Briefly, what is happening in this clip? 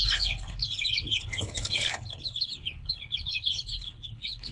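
A crowd of chicks peeping.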